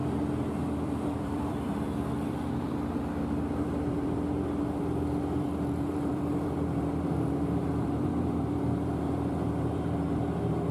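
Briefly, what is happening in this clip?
Hino cargo truck's diesel engine droning steadily under load as it climbs a steep grade.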